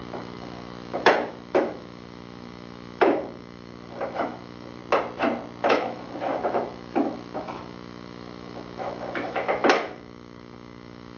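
A parakeet pecking at and jostling a small wooden drawer: irregular sharp wooden knocks and rattles, with a quick cluster of taps near the end, over a steady low hum.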